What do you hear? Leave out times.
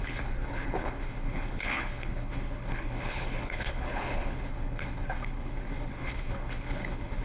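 Pokémon trading cards being taken one at a time off a hand-held stack and laid onto a pile on a table: irregular soft clicks and slaps of card on card.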